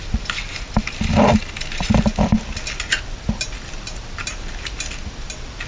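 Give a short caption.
Aluminium foil crinkling and rustling as a foil-baked fish parcel is pulled open with tongs, with scattered light clicks of the tongs.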